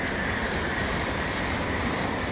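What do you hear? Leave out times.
N700-series Shinkansen bullet train passing at high speed.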